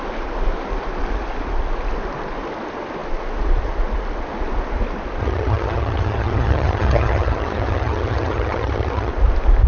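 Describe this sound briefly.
River current running steadily.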